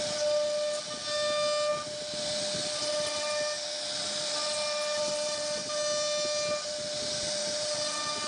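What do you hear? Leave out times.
CNC router spindle whining as its bit carves a wooden door panel, over the steady hiss of the cut.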